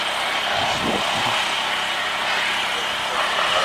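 Distant enduro motorcycle engine running, heard faintly across open ground over a steady outdoor hiss.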